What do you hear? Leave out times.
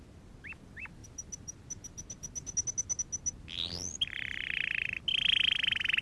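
Domestic canary singing: phrases of rapid trills and rolls with sweeping notes, broken by short pauses between phrases.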